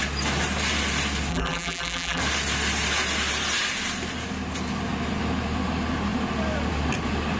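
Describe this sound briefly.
Tata Hitachi EX215 hydraulic excavator's diesel engine running steadily under work.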